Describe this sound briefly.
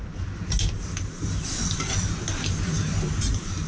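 Hand-operated sheet-metal slip roll curving a thin metal sheet for an expansion chamber's belly: scattered light metallic clicks, clinks and rubbing of the sheet against the rollers.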